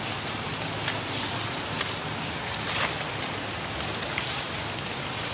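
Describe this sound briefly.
Steady outdoor background hiss with a few faint, sharp clicks and rustles scattered through it.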